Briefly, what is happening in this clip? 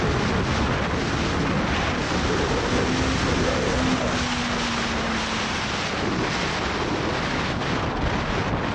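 Ariel Atom engine running hard at speed under heavy wind rush on the open-cockpit microphone, the engine note climbing and dropping through the gears.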